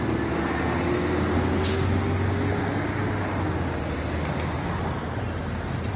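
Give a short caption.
Peterbilt 520 garbage truck's engine pulling away after passing close by, its note rising slowly as it accelerates and fading steadily into the distance.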